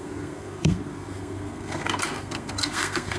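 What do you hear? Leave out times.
Parts of a 1:200 scale model airliner and its clear plastic tray clicking, tapping and knocking as they are handled and fitted together, with a quick run of faint clicks early on and two louder knocks. A steady low hum sits underneath.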